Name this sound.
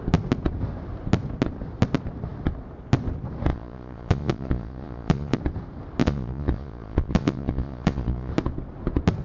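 fireworks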